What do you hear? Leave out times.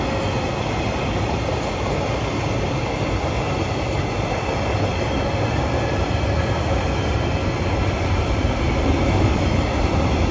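Freight train wagons, flat wagons and coal hoppers, rolling past with a steady rumble and rattle of wheels on rail.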